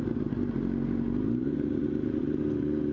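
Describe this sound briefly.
Sport motorcycle engine heard from the rider's seat while riding slowly.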